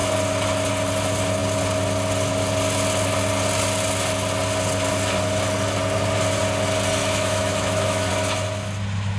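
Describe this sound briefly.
John Deere S670i combine harvester running steadily while harvesting rice, its six-cylinder 9-litre PowerTech PSX diesel giving a low, continuous hum.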